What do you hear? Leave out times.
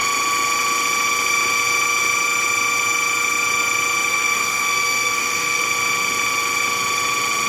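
Food processor running steadily with an even motor whine, its blade grinding walnuts that are turning oily on the way to walnut butter.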